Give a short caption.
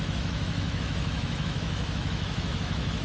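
Ferry's engines running with a steady low rumble under an even hiss.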